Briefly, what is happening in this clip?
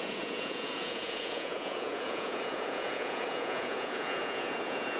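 Homebuilt turbocharger jet engine burning pressurised kerosene, running at full throttle: a loud steady roar with a faint high steady whine from the spinning turbine.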